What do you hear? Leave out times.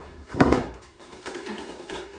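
Cardboard wrapping rustling and scraping, with irregular thuds and knocks, as a 3/8-inch aluminium plate is laid on a wooden workbench and unwrapped.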